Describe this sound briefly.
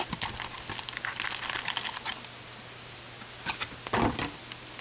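Packaging of a box of 2007-08 Fleer Ultra hockey cards and its packs being torn open by hand: plastic and foil wrapping crinkling and tearing in irregular spells, with sharp taps of cardboard and cards.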